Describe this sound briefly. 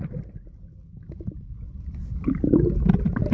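Muffled underwater sound picked up by a phone in a waterproof cover held under the sea: a low rumble of moving water with scattered bubbling and clicks.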